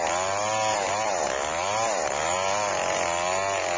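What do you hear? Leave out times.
Two-stroke petrol chainsaw ripping a teak log lengthwise, running under load at high throttle.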